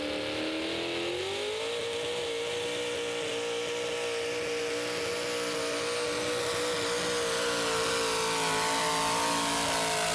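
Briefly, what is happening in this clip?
V-8 engine of a modified pulling tractor with Allis-Chalmers sheet metal, at full throttle while pulling a weight-transfer sled.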